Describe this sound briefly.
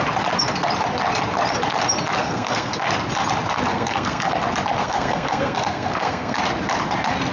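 Hooves of several trotting harness horses clip-clopping on an asphalt road as they pull light two-wheeled carts past, a quick, continuous run of strikes.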